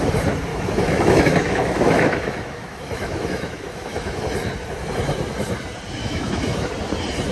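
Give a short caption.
Passenger train with an NJ Transit ALP-45DP locomotive passing close at speed.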